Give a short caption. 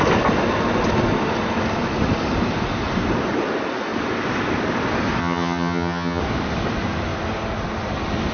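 Two-car Siemens-Duewag U2A light rail train passing close by, its steel wheels rumbling and clicking over the rails.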